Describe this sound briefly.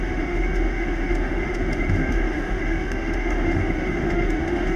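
Steady road noise of a bicycle rolling along a paved road: tyre hum with a low rumble of wind on the bike-mounted camera.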